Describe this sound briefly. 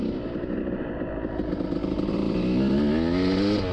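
Yamaha YZ250 two-stroke single-cylinder dirt bike engine being ridden hard, revving up and dropping back again and again as the rider works the throttle and gears.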